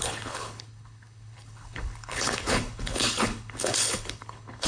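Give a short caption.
Homemade clear slime mixed with beads and glitter being kneaded and squeezed by hand, giving runs of sharp clicks with two short pauses.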